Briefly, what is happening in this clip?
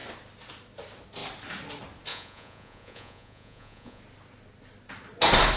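Footsteps across a wooden floor.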